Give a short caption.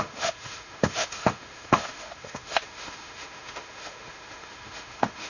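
Kitchen knife chopping green herbs on a thick round wooden chopping block.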